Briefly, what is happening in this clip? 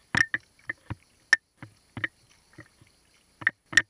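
Footsteps wading through a shallow pebbly river in sandals: irregular splashes and stones knocking underfoot.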